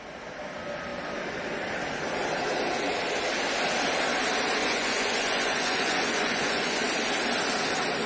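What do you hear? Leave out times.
Electric-locomotive-hauled passenger train passing along the platform at speed.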